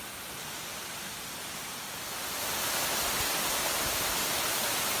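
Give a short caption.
Steady rush of a waterfall plunging into a rock pool.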